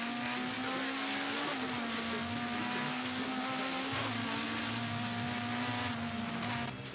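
Race-car engine sound at high, steady revs, its pitch creeping up then dropping sharply about a second in, as at a gear change, then holding until it cuts off abruptly near the end. The car in view has no engine, so this is a dubbed-in or played-back engine sound.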